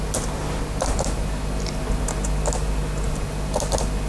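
Keys tapped in short, irregular keystrokes, about nine in all, as the propeller measurements are entered to calculate the pitch, over a faint steady hum.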